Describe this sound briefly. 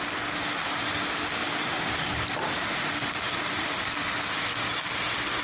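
Onions and peppers frying in oil in a pan.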